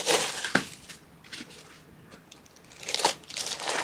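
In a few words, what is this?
packaging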